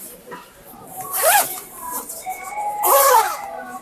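Rain jacket's zipper being pulled: two short strokes, one about one and a half seconds in and one near the end, each rising then falling in pitch.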